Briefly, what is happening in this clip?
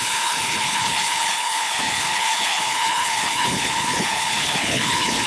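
Makita XCU03PT1 36-volt cordless chainsaw's electric motor running at full speed with a steady high whine while its chain cuts down through a small tree stump.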